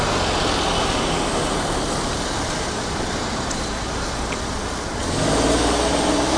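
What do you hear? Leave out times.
Motor vehicles passing on a narrow city street.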